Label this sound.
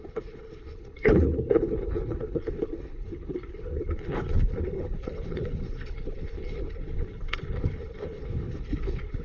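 underwater water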